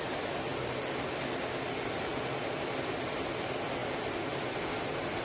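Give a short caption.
Steady rushing noise inside the cockpit of a Blue Angels F/A-18 Hornet in flight: airflow and jet noise through the canopy, with a constant hiss and no change in level.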